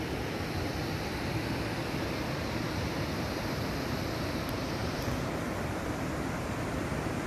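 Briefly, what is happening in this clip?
Savica waterfall pouring into its plunge pool.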